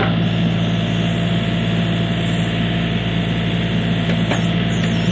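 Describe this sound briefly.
John Deere 3032E compact tractor's three-cylinder diesel engine running at a steady speed while the 370B backhoe digs out a stump, with a few sharp knocks scattered through.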